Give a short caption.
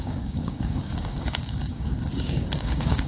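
Wood campfire burning.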